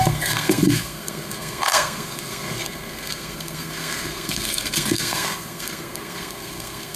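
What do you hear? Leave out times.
Soft, scattered handling sounds of sliced apples being picked up and laid on cake batter in a springform pan.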